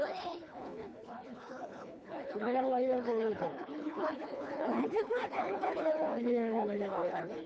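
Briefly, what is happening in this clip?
Indistinct talking throughout: several voices overlapping in chatter that no single line of speech stands out from.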